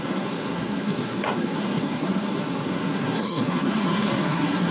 Grange Beg, Co. Tipperary, Ireland - Gate Swiss Cottage
Sounding Lines
by artists Claire Halpin and Maree Hensey